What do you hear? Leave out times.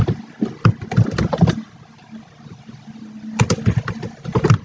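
Computer keyboard typing.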